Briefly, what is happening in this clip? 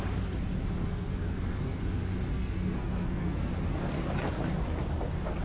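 Vehicle driving slowly on a rough dirt trail: a steady low engine and tyre rumble, with some wind on the microphone.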